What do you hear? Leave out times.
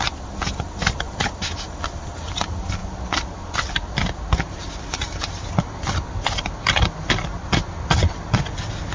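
A deck of tarot cards being shuffled by hand.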